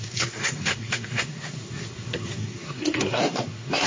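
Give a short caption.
Scattered light knocks and clicks of long vinyl post-wrap pieces being carried, handled and fitted around a porch post, over a steady low rumble.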